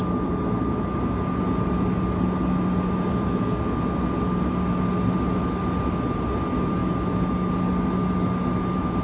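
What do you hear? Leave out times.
Passenger airliner cabin noise in flight: a steady rush of engine and airflow noise, with a constant low hum and a thin high tone.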